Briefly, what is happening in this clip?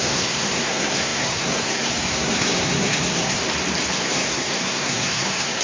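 Steady rain falling on a garden and yard: an even hiss with scattered sharp ticks of single drops.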